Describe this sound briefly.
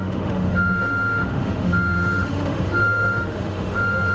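Caterpillar 3066 six-cylinder diesel engine of a Caterpillar 320L excavator running steadily while a travel alarm beeps at an even pace as the machine moves.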